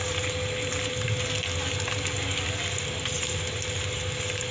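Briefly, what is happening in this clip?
Sliced onions frying in hot oil in a metal pot: a steady sizzle with scattered pops and clicks while a ladle stirs them, over a low steady hum.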